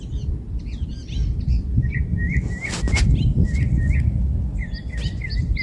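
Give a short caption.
Small birds chirping again and again in short high calls, over a low rumble.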